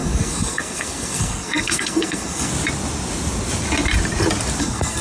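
Scattered light metallic clicks and clinks from a steel full-mouth dental speculum being handled in a horse's mouth, coming in a few short clusters.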